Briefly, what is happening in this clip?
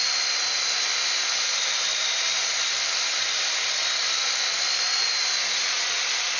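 A Toshiba corded electric chainsaw starts up and cuts through bushes and woody stems with a high motor whine.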